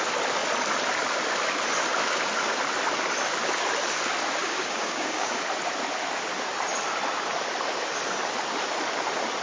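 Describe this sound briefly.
Shallow rocky stream rushing steadily over boulders and a small cascade.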